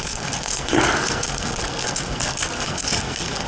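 Scissors cutting a sheet of bubble wrap: a run of quick, crisp snips with the plastic crinkling.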